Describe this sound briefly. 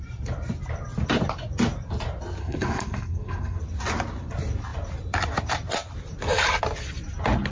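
Scattered clicks and knocks of a cordless impact wrench and other hard plastic and metal tool parts being picked up and handled on a workbench.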